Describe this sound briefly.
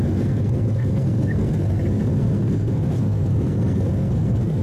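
Jet airliner engines at takeoff power during the takeoff roll, heard inside the cabin.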